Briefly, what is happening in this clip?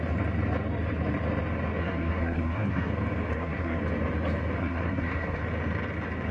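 Engines of an Austal 40 m high-speed ferry running under way, a steady low drone with a faint higher whine, heard from inside the passenger cabin.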